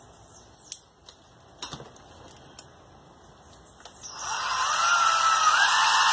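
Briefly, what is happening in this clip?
An electric power-tool motor runs in two short bursts.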